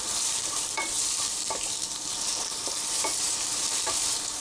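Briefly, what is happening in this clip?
Carrot sticks sautéing in hot oil in a nonstick frying pan: a steady sizzle.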